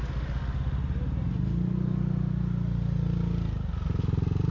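A motorcycle engine running loud and steady. It grows stronger about two seconds in and dips briefly near the end before picking up again.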